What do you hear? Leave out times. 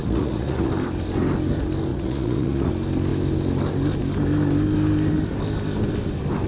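Motorcycle engine running at steady low revs, its pitch rising and dipping slightly as the bike rolls along.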